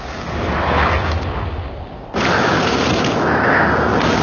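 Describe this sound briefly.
Skis sliding fast over sand with wind noise on the microphone.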